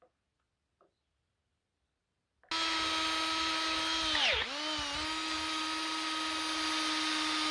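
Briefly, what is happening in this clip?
Electric drill spinning a yellow polishing pad against the bare steel head of a sledgehammer, buffing it.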